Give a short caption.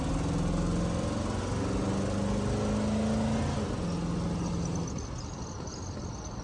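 The 1933 Ford Victoria's Ramjet 350 small-block V8, heard from inside the cabin, pulling the car under acceleration.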